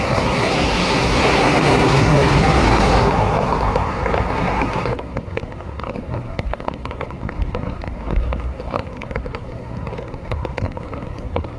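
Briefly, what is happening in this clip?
Heavy rain falling on a flooded street, a steady hiss with many close, sharp drop hits.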